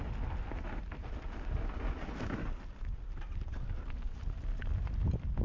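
Mountain bike riding down a dirt and gravel trail: a loud, steady rumble of tyres over the rough ground and wind buffeting the camera microphone, with scattered knocks and rattles as the bike goes over bumps.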